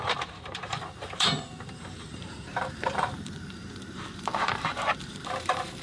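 Portable butane camping stove being lit: two sharp clicks of the ignition knob, the second catching, then the steady hiss of the gas burner flame. A few soft crackles come through as dried filefish is toasted over the flame.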